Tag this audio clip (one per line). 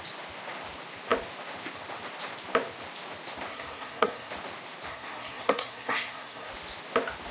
leak
rythm